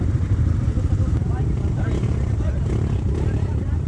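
Several dirt bike engines, among them a Kawasaki KLX140G close by, running steadily at low revs, with people's voices scattered over them.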